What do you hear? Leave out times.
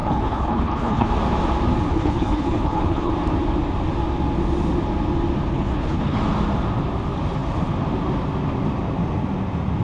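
Pullman passenger carriages rolling slowly past at close range: a steady rumble of wheels on rail, with an occasional faint click.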